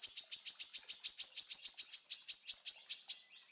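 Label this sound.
sunbird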